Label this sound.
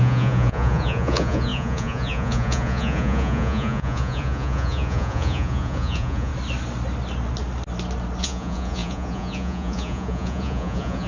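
birds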